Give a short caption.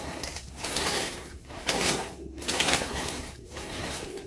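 A spiked dibbling roller rolled back and forth over soil-filled plastic seedling trays, pressing planting holes.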